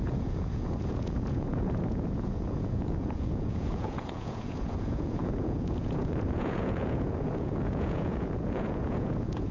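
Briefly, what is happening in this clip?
Wind buffeting the camera's microphone in a steady rumble, mixed with the hiss and scrape of skis running over snow on a downhill run.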